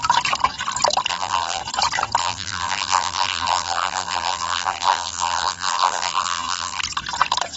Soundscapes > Nature
Headwaters Trickling out of Ground under Redwood Tree in the Redwoods Forest
Nature recording in the redwoods using Tascam dr-05 field recorder